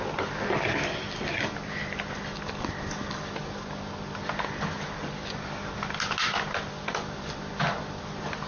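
Irregular clicks and taps of typing on a computer keyboard, with a louder quick flurry of clicks about six seconds in.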